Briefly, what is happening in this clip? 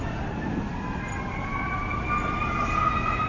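Emergency vehicle siren in a slow wail.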